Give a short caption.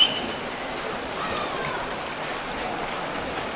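Steady wash of swimming-pool noise: water splashing from the swimmers and a distant murmur around the pool.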